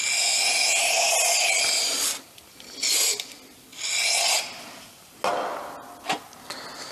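Metal carburetor parts scraping and rubbing as they are worked by hand, then two short hissing bursts of aerosol brake cleaner sprayed through its straw into the carburetor body, followed by a few light clicks of parts set down.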